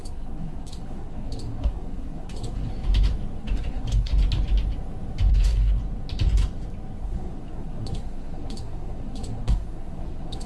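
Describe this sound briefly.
Typing on a computer keyboard in several short bursts with pauses between, the keystrokes coming with dull low knocks, over a faint steady hum.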